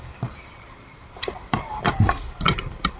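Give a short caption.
Mealtime eating sounds: a metal spoon clicking and scraping against a ceramic plate and bowl, with mouth sounds from eating, heard as scattered sharp clicks.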